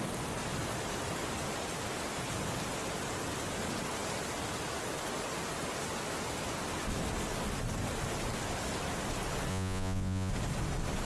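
Steady, dense hiss of heavy rain, with low rumbles swelling near the end.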